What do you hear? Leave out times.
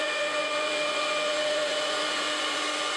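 Four-spindle CNC router running, its spindle bits cutting through a chipboard panel: a steady whine over a hiss of cutting noise.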